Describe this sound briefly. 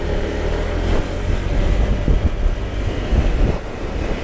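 Motorcycle engine running at town speed as it rides along, under steady road and wind noise on a helmet-mounted microphone.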